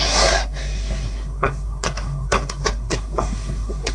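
Fingers tapping on a hard surface in an irregular series of about ten light taps, a tapped 'rock language' code. A short rustle comes at the very start.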